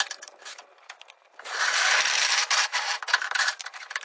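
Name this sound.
drill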